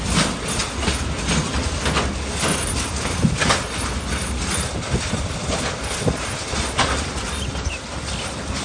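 Open-sided passenger cars of a train rolling past close by: irregular wheel clicks and knocks on the rails over a low rumble, a little quieter near the end as the cars move away.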